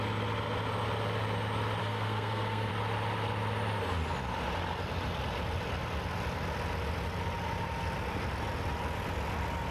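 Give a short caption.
Ford semi truck's diesel engine held at high revs.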